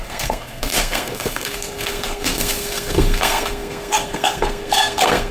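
Plastic shrink wrap crinkling and tearing as it is stripped off a cardboard trading-card box, then the box being opened, with scattered sharp crackles and taps; a faint steady hum joins about one and a half seconds in.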